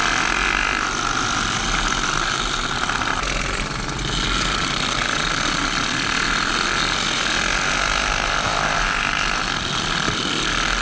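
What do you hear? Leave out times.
Racing go-kart engine running hard at speed, heard close up from the kart's onboard camera, with the engines of other karts racing nearby. The sound is loud and steady, with its pitch shifting a little now and then through the turns.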